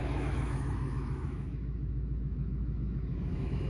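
Steady low rumble of a car rolling slowly in traffic, heard from inside the cabin, with road and tyre noise. The hiss eases off about halfway through and builds again near the end.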